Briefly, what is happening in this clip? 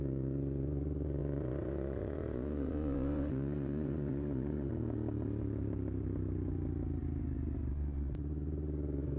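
Yamaha FZ-07's parallel-twin engine running through a LeoVince full exhaust, loud, its note rising and falling repeatedly with throttle and gear changes while riding.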